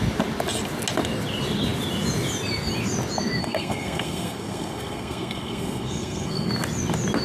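Garden birdsong, a short high phrase repeated every few seconds. Over it come a few sharp clicks and knocks, the loudest near the end, as a plastic pond pump casing is handled and opened.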